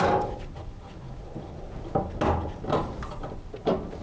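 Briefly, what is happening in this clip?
Screwdriver working screws on a dishwasher's sheet-metal frame: irregular light clicks and knocks of the tool against the screws and metal panel.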